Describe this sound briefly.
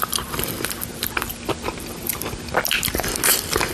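A person biting into and chewing a KFC crispy hot wing.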